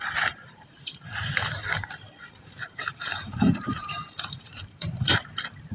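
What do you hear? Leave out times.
Paper food wrappers rustling and crinkling as hands handle wrapped burgers.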